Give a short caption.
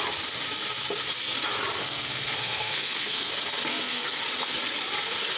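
Chicken pieces frying in ghee and spice masala in an aluminium pot.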